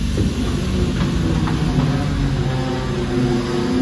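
A steady low electrical hum made of several even tones, with a few faint ticks over it.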